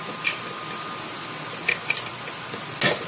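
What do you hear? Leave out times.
Lock pick and tension wrench working the pin tumblers in the keyway of an antique four-pin Yale push padlock: sharp metallic clicks and ticks at irregular intervals.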